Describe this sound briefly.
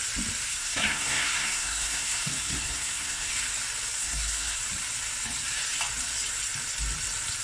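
Browned beef cubes sizzling in hot oil in a stainless steel pot, with a few clicks and scrapes of metal utensils against the pot as the meat is lifted out.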